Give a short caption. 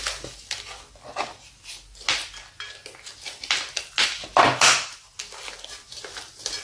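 Shiny silver wrapping paper crinkling and rustling as hands press and fold it around a cylindrical container. It comes in irregular bursts, with three louder crackles spread through.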